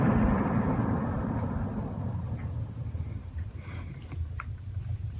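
Vintage Gambles Coronado single-speed table fan coasting down after being switched off: the rush of air and the motor hum fade away steadily over about four seconds. A few faint clicks follow near the end.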